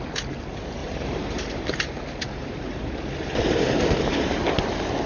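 Sea waves washing against a rocky shore in the wind: a steady rushing with a few short, sharp clicks. The rushing grows louder a little past halfway.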